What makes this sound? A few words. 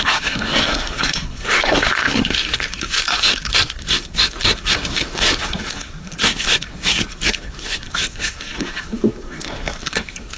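water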